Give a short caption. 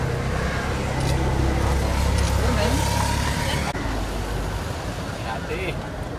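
Road traffic.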